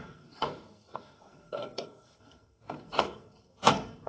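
Irregular metallic knocks and clunks as a coilover strut assembly is manoeuvred up into the front strut tower of a Nissan NP300 to get its top hat studs through, about seven in all, the loudest near the end.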